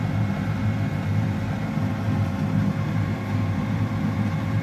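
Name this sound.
machine hum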